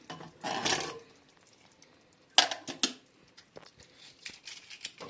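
Pressure cooker being opened by hand: a sharp metal click, a short rushing scrape, then three quick clacks about two and a half seconds in as the lid is turned free and lifted off.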